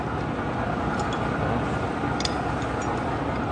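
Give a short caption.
Steady background rumble with a few light metallic clinks as a steel swivel and shackles are handled.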